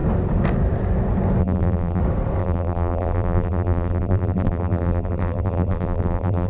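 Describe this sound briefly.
Yamaha XMAX scooter's single-cylinder engine running at steady road speed, under a dense rush of wind and road noise, its pitch drifting a little as the throttle eases and opens through the bends.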